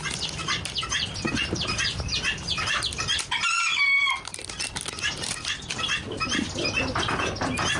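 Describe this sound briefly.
Captive birds calling and flapping their wings.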